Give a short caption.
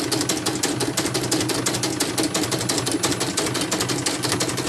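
CNY portable computerised embroidery machine stitching steadily: a fast, even run of needle strokes over the hum of its motor.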